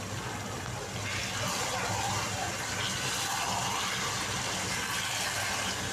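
A spatula stirring thick chicken curry in a nonstick frying pan: a wet, sloshing sizzle that swells unevenly, starting about a second in.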